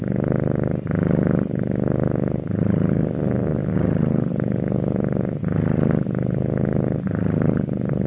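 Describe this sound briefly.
A British Shorthair cat purring steadily while resting, the low rumble swelling and easing in an even rhythm with each breath.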